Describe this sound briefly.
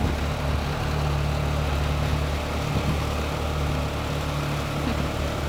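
Ferrari V8 engine idling and running at walking pace with a steady low note.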